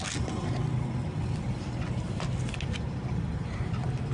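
A clear plastic jar handled and set down on a concrete floor: a quick cluster of sharp clicks at the start and two more single clicks near the middle, over a steady low hum.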